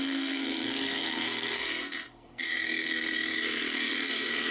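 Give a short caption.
Turning tool cutting ash on a spinning wood lathe, hollowing a cup as thin as it can be at the rim: a loud, steady cutting noise whose pitch shifts as the tool moves.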